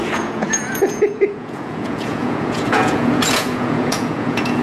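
Tail of a big-bore rifle shot fading away, then three quick metallic clinks about a second in, followed by scattered clicks and knocks as the rifle is handled at the bench.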